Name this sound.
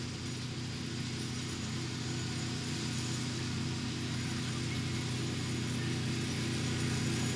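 miniature train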